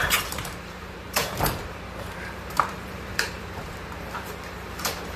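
Scattered knocks and clunks, about half a dozen, from working an older Honda small engine that is suspected of being locked up, over a steady low hum. The engine does not fire.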